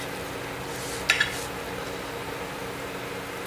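Knives and forks working on plates as slices of meatloaf are cut, with one short, sharp clink a little under one and a half seconds in, over a steady low hum.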